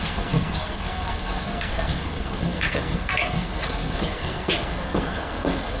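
Stick stirring raku glaze in a plastic bucket: irregular light knocks and clicks of the stick against the bucket.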